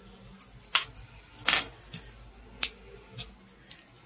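Small lipstick box being opened by hand: a few light clicks and taps of packaging, the loudest about one and a half seconds in.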